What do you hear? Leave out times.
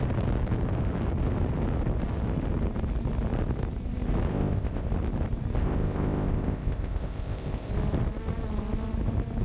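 3DR Solo quadcopter's electric motors and propellers running steadily, heard from the camera on board, with small shifts in pitch and wind buffeting the microphone.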